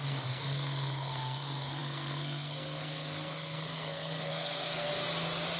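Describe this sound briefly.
International Harvester pulling tractor's diesel engine running flat out under load as it drags the sled, a steady heavy drone.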